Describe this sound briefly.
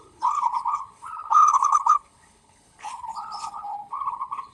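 Zebra dove (perkutut) cooing.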